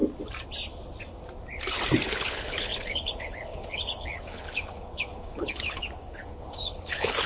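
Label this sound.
pouring liquid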